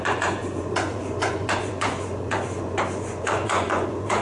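Chalk writing on a blackboard: a quick, irregular run of sharp taps and clicks as the chalk strikes the board, over a steady low hum.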